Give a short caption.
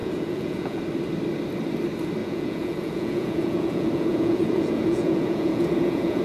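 Boeing 737-800's CFM56-7B jet engines heard from inside the cabin, running steadily as the jet lines up on the runway.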